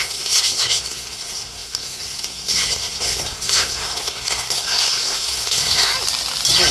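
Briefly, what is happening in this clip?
Eggs frying in hot oil in a wok, sizzling steadily, while a metal slotted spatula scrapes and breaks them up against the pan.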